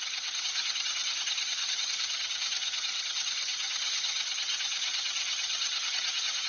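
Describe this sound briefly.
LEGO compressed-air piston engine running steadily, a fast even clatter of its plastic parts over the hiss of escaping air.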